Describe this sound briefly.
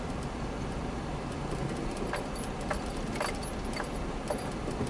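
Car driving slowly on a rough city street, heard from inside the cabin: a steady low engine and road rumble.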